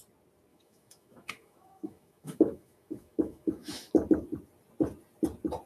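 A pen knocking and rubbing against a whiteboard as figures are written: a run of short, irregular knocks, several a second, starting about two seconds in.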